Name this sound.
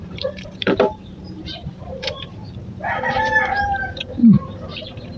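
rooster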